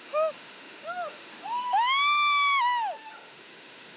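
Two short shouts, then one long, loud, high-pitched yell lasting about a second and a half that rises, holds and falls in pitch, the cry of a rope jump leaping off a bridge. The steady rush of a stream runs underneath.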